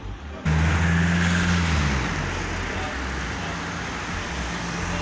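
Street traffic. About half a second in, the sound switches abruptly to a motor vehicle passing close by, its engine hum dropping in pitch as it goes, followed by steady traffic noise.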